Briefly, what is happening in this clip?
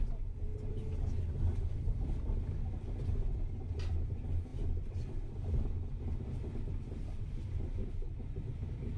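Steady low rumble of a vehicle in motion: road and wind noise.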